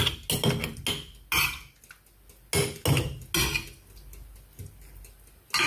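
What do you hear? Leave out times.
Kitchenware being handled: a spoon clinking against a glass baking dish and glass jars, in many short separate knocks and clinks with quiet gaps between them.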